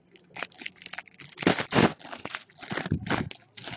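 Shiny foil wrapper of a Panini Brilliance trading-card pack crinkling and crackling in irregular bursts as it is handled and opened, loudest about two seconds in and again near three seconds.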